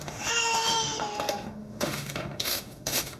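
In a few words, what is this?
child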